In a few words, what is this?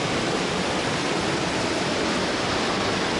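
creek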